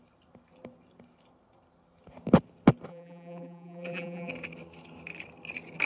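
A dog licking and chewing frosted cake, with faint smacking clicks, interrupted by two sharp knocks about two to two and a half seconds in. A faint steady hum comes in about three and a half seconds in, and a short falling squeak sounds near the end.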